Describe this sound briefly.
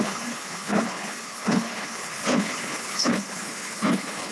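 GWR King class steam locomotive 6024 King Edward I pulling away under load.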